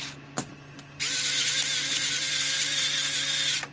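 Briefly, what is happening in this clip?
An electric pepper grinder runs in two bursts.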